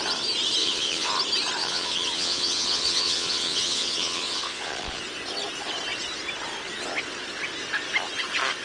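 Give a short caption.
Wild birds calling over a steady wetland background, with many short scattered calls.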